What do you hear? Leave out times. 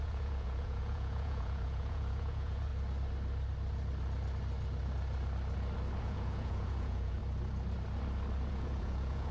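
Cessna 152's four-cylinder air-cooled piston engine and propeller idling steadily, a loud low drone heard inside the cabin.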